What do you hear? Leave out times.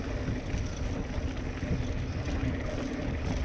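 Mountain bike ridden over a rough dirt trail, heard from a camera on the bike: a continuous wind and rolling rumble with scattered rattles and knocks from the bumps, over a steady low hum.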